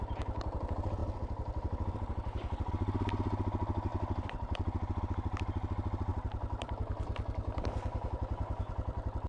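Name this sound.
motorcycle engine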